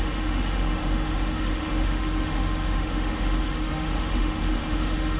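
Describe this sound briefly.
Semi truck's diesel engine idling steadily, heard from inside the cab.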